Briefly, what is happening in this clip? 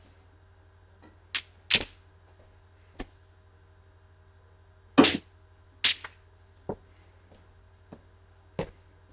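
Pool balls clacking on a miniature tabletop pool table: the cue tip striking the cue ball and the small balls knocking into one another.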